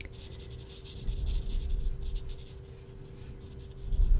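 Bristles of a damp paintbrush rubbing on paper, a faint scratchy brushing as water blends watercolor-pencil colour. A faint steady hum runs underneath.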